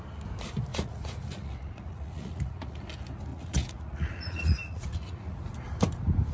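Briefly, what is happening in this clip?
Scattered knocks, clicks and handling noises as an iguana carcass is moved and cut on a ribbed plastic truck-bed liner, over a steady low rumble.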